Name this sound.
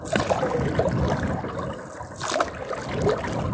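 paddle strokes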